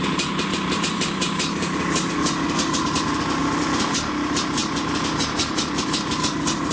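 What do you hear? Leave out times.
Maico 700's big single-cylinder two-stroke engine idling steadily, running on its freshly repaired exhaust.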